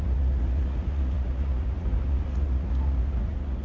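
Cab interior of a Scania S500 truck cruising at road speed: a steady low engine drone with tyre and road noise.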